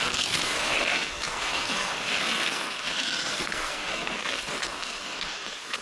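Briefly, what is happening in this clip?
Cross-country skis sliding over packed, snow-machine-tracked snow: a steady scraping hiss with many small sharp clicks and ticks scattered through it.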